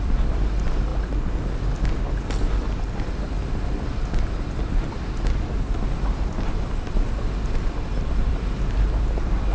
Köln, Cologne, walking from the Dom cathedral to Breite Str. around midnight, church bells, cars, cyclists, homeless people, pedestrians, various sounds from ventilations, billboards etc.
(Sony PCM D50, Primo EM172)